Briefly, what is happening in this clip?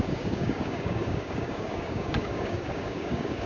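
Steady background noise of machinery running on a machine-shop floor.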